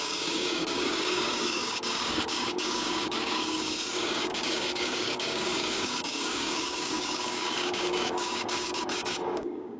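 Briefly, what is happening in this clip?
Wood lathe running while a gouge cuts into the spinning wood blank: a steady scraping hiss over the lathe's motor hum, broken by many short gaps.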